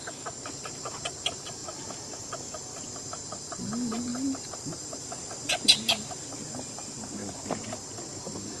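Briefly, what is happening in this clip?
Steady high-pitched drone of an insect chorus.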